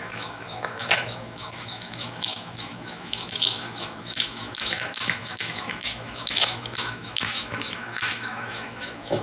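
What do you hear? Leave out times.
Kitten suckling milk from a nursing bottle's rubber teat.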